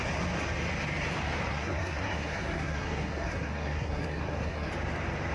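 Steady engine and road noise inside an intercity bus cabin as the bus cruises along a highway, with a deep low rumble under an even rushing noise.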